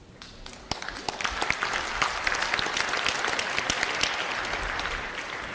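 Audience applauding, with many hand claps, starting about half a second in and tapering off toward the end.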